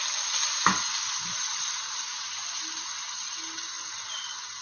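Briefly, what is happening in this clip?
Oil and sauce sizzling in a wok as food is stir-fried, a steady hiss that slowly fades.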